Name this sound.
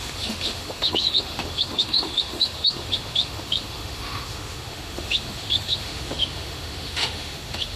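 chicks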